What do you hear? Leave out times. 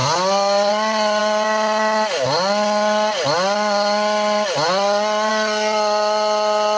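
Two-stroke chainsaw running at high revs while cutting into a large tree trunk.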